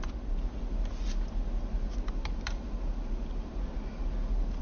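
A handful of sharp, faint clicks over a low steady hum: laptop keys or mouse buttons being pressed as the slides are advanced.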